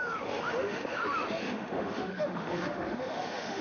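Spectators chattering, with a radio-controlled monster truck driving across loose gravel.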